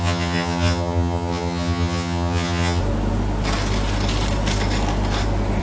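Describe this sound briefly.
Knife cutting into the crisp, golden gratinated cheese crust of a baked lasagna, giving a faint crunching crackle in several short spells.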